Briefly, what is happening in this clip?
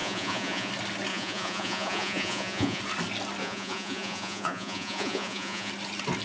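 Snake meat stirred and scooped in a wok of boiling water: a steady rush of water and steam over a hum, with a wire spider strainer and ladle clinking against the wok.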